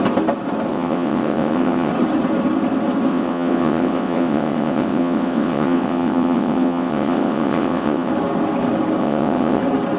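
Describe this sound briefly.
Miniature ride-on railway locomotive running steadily along the track, a continuous mechanical drone with no let-up.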